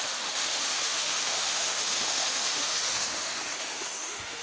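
Water gushing steadily from a solar-powered tube well's black plastic discharge pipe and splashing onto gravel, a continuous rushing sound that becomes fainter about three seconds in.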